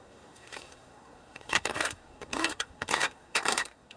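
A metal scribe scratching marks on a sheet of aluminum roof flashing that lies on asphalt shingles, in about six short scrapes, the first one faint.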